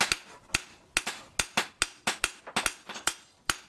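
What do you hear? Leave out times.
Hand hammer beating the red-hot tang of a leaf-spring steel butcher knife on a steel post anvil. The sharp metallic blows come in quick runs, each ringing briefly, with short pauses between runs.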